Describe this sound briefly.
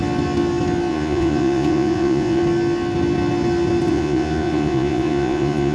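Jet airliner's engines heard from inside the cabin during the climb after takeoff.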